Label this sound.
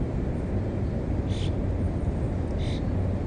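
bird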